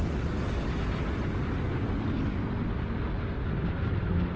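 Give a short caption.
Steady rush of wind and motorcycle engine noise, as heard from a bike on the move.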